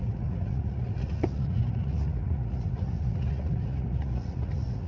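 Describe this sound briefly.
Low, steady rumble of a Mercedes-Benz S-Class sedan under way, heard inside its cabin: engine and tyre noise, with a few faint clicks.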